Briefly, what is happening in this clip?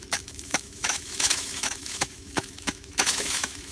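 Short wooden-handled digging tool scraping and chopping into dry soil and leaf litter.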